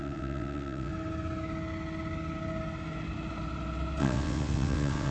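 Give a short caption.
Automated side-loader garbage truck running with a steady whine.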